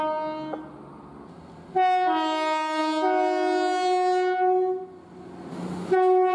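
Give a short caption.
Train horns: a quick run of short staccato blasts.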